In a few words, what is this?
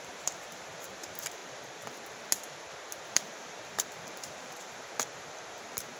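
clicks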